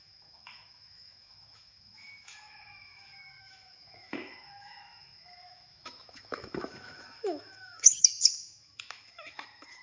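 Baby macaques biting and chewing slices of gourd, with faint crunching and clicking. A pair of sharp, very high-pitched squeaks stands out a little past the middle.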